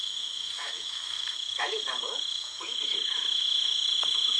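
A steady night chorus of frogs croaking, with a few short, low voices in between.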